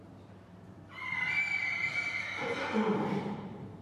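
A horse whinnying: one loud call of almost three seconds, starting high and falling in pitch toward the end.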